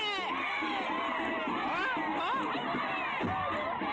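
A crowd cheering and shouting, many voices yelling over one another, with a shrill scream at the very start.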